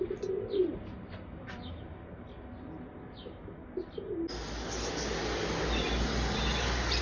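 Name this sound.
pigeon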